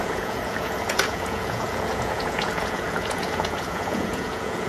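Boal fish curry in mustard gravy simmering in a pan, bubbling steadily, with a few light clicks.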